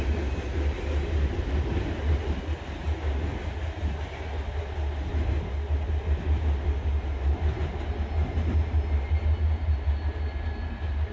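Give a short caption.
Tail end of a Norfolk Southern freight train of tank cars rolling past and away, its wheels running on the rails. The sound fades steadily as the train recedes.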